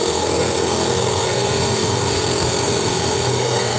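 Portable electric air compressor of the handheld tyre-inflator type running steadily, its motor and pump humming evenly as it pumps air to build pressure in a diaphragm pressure gauge.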